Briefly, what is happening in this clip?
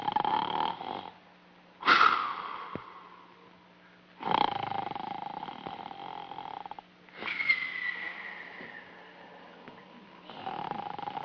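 Exaggerated comic snoring.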